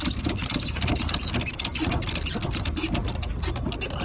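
Ratchet strap buckle being cranked tight over a timber load: a rapid run of ratchet clicks as the handle is worked back and forth, drawing the strap as tight as it will go.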